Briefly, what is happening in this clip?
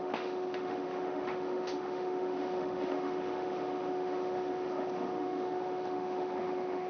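Inside a JR 115 series electric train.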